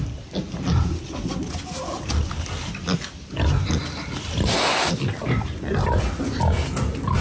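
Piglets grunting over and over as they root about in straw bedding, with a short loud rushing noise about four and a half seconds in and a couple of brief squeaks near the end.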